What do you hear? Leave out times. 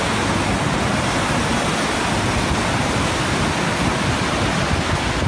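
Fast, swollen river in flood rushing past in a steady wash of water noise, with wind buffeting the microphone in a low, uneven rumble.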